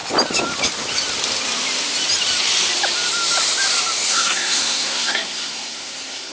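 Bicycle-ride ambience played at four times normal speed: a steady rushing noise that is loudest at the start and slowly fades, scattered with many short, high chirps.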